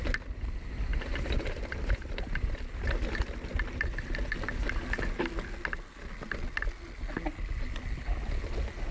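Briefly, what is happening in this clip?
Rapid, irregular knocking and tapping of a backpack part striking a GoPro's microphone, over a heavy low rumble of wind and jostling from a mountain bike riding a trail.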